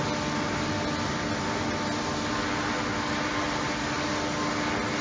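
Construction-site machinery running steadily: a constant rushing noise with an even, unchanging hum in two pitches.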